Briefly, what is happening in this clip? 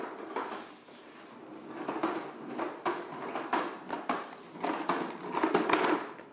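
Plastic wheels of a toddler's ride-on toy car rolling and rattling across a hardwood floor as it is pushed, with many small clicks and knocks.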